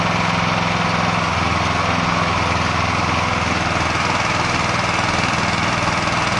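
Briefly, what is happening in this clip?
An engine running steadily.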